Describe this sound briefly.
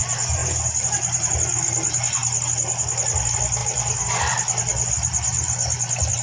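A cricket trilling: one high-pitched, rapidly pulsing trill that never stops, over a low steady hum.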